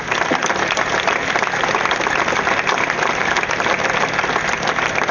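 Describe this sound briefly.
Crowd applauding: dense, steady clapping that breaks out at once and keeps an even level.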